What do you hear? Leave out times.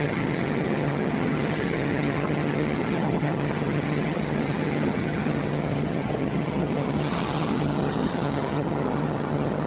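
Steady rush of wind on the microphone and sea wash from a passenger ferry under way, over a low steady drone from the ship's engines.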